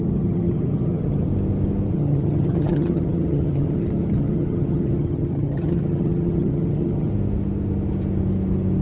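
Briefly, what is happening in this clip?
MAN LE280B 4x4 truck's diesel engine running as it drives, with road noise.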